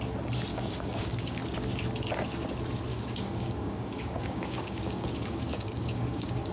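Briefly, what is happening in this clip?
Otters crunching dry food pellets: irregular crisp crunches and clicks of chewing, over a steady low hum.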